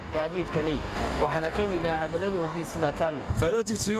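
A man talking, with street traffic, mostly passing motor vehicles, running behind his voice.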